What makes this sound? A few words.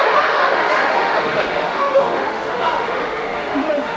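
audience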